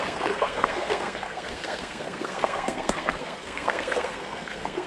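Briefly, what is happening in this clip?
Shallow stream babbling over a riffle, a steady rush of flowing water.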